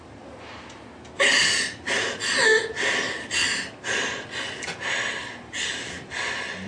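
A woman sobbing: a run of sharp, gasping breaths about two a second, starting about one and a half seconds in, with a brief whimpering cry near the middle.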